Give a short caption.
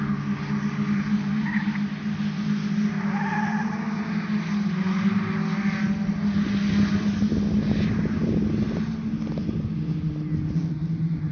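Several Caterham race car engines running at once as a pack laps the circuit, the engine notes rising and falling in pitch as they accelerate and lift off.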